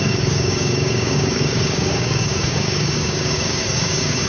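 Steady low engine-like hum under an even hiss, unchanging throughout.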